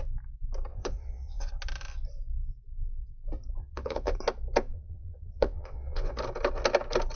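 Phillips screwdriver removing the small screws that hold an all-in-one PC's LCD panel: quick runs of small clicks and taps of metal on metal and plastic, bunched most densely about three and a half and six and a half seconds in.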